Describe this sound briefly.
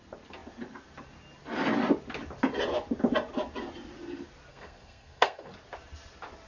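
Bowls, plates and a serving spoon clinking, knocking and scraping on a wooden sideboard as food is dished onto a plate: scattered sharp knocks.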